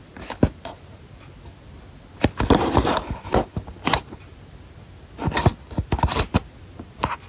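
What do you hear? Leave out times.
Small cardboard box and plastic packaging being handled and opened: scattered light clicks and rustles.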